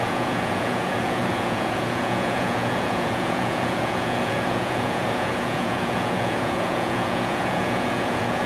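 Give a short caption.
Industrial compressor running steadily: a constant mechanical hum made of several steady tones over a rushing noise, with no change in level.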